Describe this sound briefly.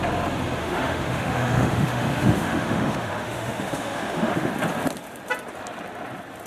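Diesel engine of a MAN truck carrying a drum wood chipper, running as the truck moves.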